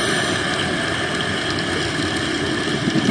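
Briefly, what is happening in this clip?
A scuba diver breathing through a regulator underwater.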